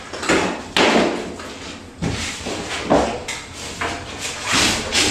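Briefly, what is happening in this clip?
Irregular knocks, scrapes and rustles of a cut piece of drywall being handled and pushed up into place against wood framing.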